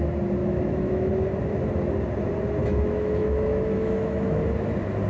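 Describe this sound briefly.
Inside a CAF Urbos 3 Edinburgh tram on the move: steady running rumble of the wheels on the rails.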